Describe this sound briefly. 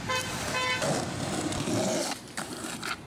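Skateboard wheels rolling over rough concrete as the board rides up a curved concrete bank.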